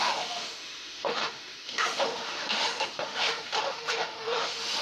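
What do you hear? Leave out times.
Metal spoon stirring and scraping a thick, frying halim mixture in an aluminium pot: irregular scrapes and clinks against the pot, with a faint sizzle underneath.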